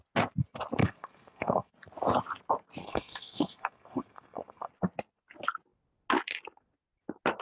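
Irregular clicks, knocks and rustling of objects being handled close to a call microphone, with a short hiss about three seconds in.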